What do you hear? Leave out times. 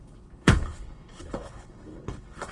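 Scattered handling noises at a desk: clicks, knocks and light scraping.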